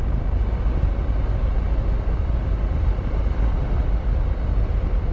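Honda NC750X parallel-twin motorcycle being ridden, its engine running steadily under a constant low rumble of wind on the microphone.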